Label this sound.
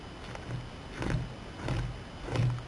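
hide scraping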